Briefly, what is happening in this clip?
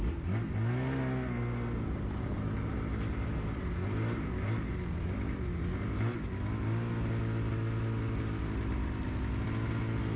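Snowmobile engine running under way, heard from the passenger seat.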